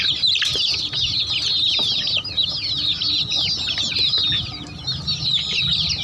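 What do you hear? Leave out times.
A flock of young country chicks peeping constantly in a dense, high-pitched chorus.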